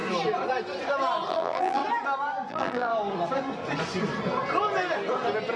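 Several voices talking over one another at once: lively chatter from a group of people.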